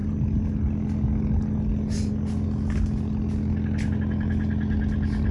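Steady drone of a boat engine running on the river, holding one even low pitch. A few short hissy bursts come and go, and a fast, even high ticking starts about two-thirds of the way through.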